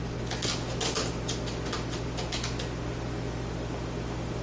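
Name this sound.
dog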